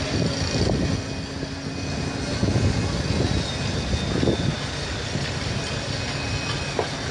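Large mobile crane's diesel engine running steadily during a lift, a low rumble that swells a little now and then.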